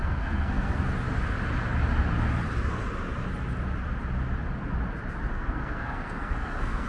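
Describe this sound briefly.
Steady city road traffic noise: a continuous rumble of passing cars, with a steady engine-like hum early on that fades away.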